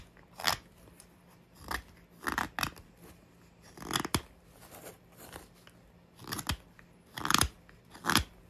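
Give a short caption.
Mora 106 carving knife slicing shavings from an oak spoon blank.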